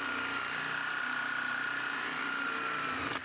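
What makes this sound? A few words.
reciprocating saw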